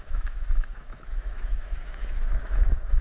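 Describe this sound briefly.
Mountain bike ridden fast along a gravel dirt trail, heard from a helmet camera: wind buffeting the microphone under a steady crunch of tyres on loose gravel, with frequent sharp knocks and rattles as the bike hits bumps and rocks.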